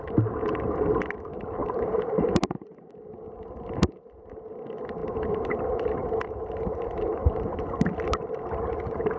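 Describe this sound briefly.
Muffled underwater noise picked up by a camera held beneath the surface over a reef.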